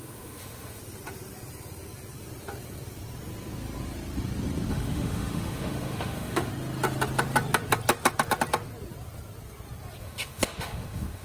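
An electric giò grinder, a motor-driven bowl for pounding meat paste, running with a steady mechanical hum that builds from about four seconds in. A rapid run of clicks, about eight a second, comes near the middle, and the hum eases off after about nine seconds.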